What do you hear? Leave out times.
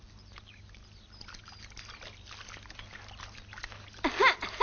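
Water running from a hose into a barrel, with scattered small clicks and a few faint high chirps.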